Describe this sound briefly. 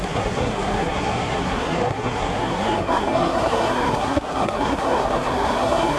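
Fishing boat under way: its motor running steadily under a heavy rush of wind on the microphone.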